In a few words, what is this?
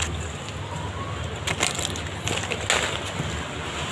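rustle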